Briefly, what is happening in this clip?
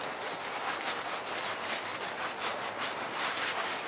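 Footsteps crunching through shallow snow, irregular short crunches, with the rub and rustle of the camera being handled.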